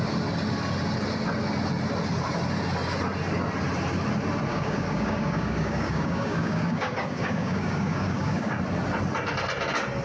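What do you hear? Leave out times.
Tracked hydraulic excavator's diesel engine running steadily under load, with a run of metallic clanks from the machine late on.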